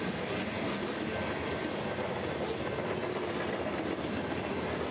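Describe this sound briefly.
Loaded covered hopper cars of a long grain freight train rolling past at steady speed, their wheels running on the rails with a continuous, even rumble.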